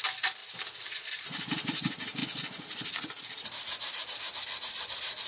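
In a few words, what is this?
spray can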